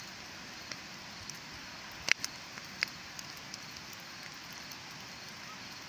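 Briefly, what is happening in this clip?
Wood bonfire burning: a steady hiss broken by sharp, irregular crackles and pops, a few of them much louder than the rest.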